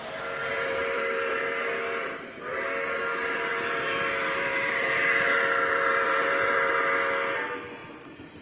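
O gauge model steam locomotive sounding its whistle: a chord of several tones, blown in a short blast and then a longer one of about five seconds.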